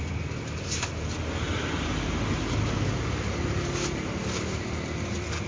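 Street traffic: a motor vehicle engine running close by with a steady low rumble, and a few light clicks over it.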